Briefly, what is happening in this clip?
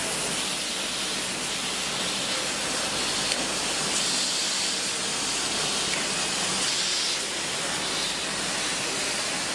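Steady hissing noise of a running can packaging line's machinery.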